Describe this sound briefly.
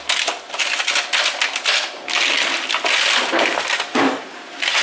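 Aluminium foil lining a baking tray crinkling and rustling as vegetables are turned over on it by hand: a dense run of small crackles.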